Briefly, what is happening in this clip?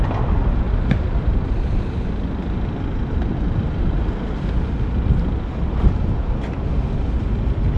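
Road traffic.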